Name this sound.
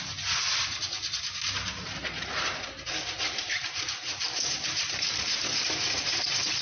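scrub brush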